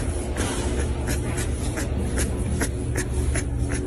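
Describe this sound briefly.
Newborn Labrador puppy's mouth smacking and making irregular small clicks as it stirs in its sleep, over a steady low hum.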